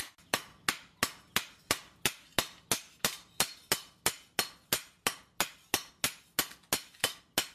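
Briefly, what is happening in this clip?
Hand hammer striking a red-hot steel cleaver blank, cut from a tractor plough disc, on a steel post anvil.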